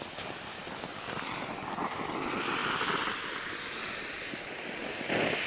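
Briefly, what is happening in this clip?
Consumer fireworks, a fountain battery and a whole set of bundled Roman candles lit at once: first a rushing, rising hiss.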